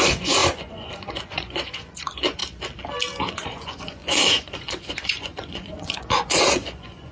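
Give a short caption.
Close-miked eating of a bowl of rice-noodle soup with leafy greens.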